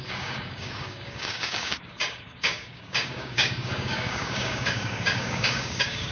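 Oxy-acetylene welding torch running with a steady hissing flame while a tack weld is laid on a mild-steel pipe joint. A run of sharp crackles from about a second in to about five and a half seconds in comes as the filler rod melts into the puddle and throws sparks.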